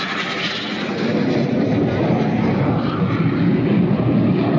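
Aerobatic display jets flying over in formation: a loud rushing engine noise that drops from a high-pitched hiss to a deeper rumble about a second in as the aircraft pass.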